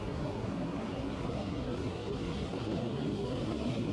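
Ocean surf breaking on a sandy beach and washing up the shore: a steady rush of waves.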